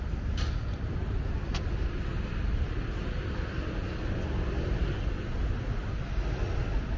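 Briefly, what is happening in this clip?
Steady city street ambience dominated by the low rumble of road traffic.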